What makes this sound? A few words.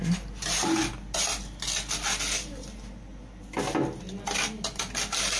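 spoon and ice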